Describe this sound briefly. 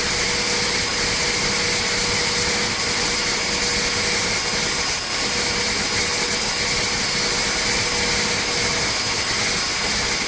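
Detroit Diesel Series 60 inline-six diesel running flat out at full throttle and full load on an engine dynamometer, held steady at about 2,070 rpm and 600 hp. Loud, steady roar with a constant high whine over it.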